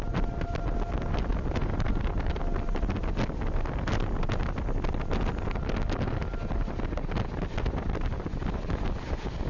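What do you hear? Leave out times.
Express train running at speed, heard from inside a passenger coach: a steady loud rumble and wind rush, with scattered clicks of the wheels passing over rail joints. A faint high tone comes in briefly a few times.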